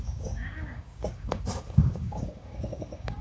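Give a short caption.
Young long-tailed macaques making soft, short squeaks and calls, with a few sharp clicks and light thumps from their movement.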